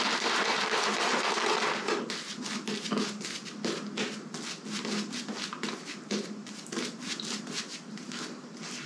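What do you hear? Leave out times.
Omega Roma Colosseum shaving brush working Saponificio Varesino Cubebe lather onto a cheek.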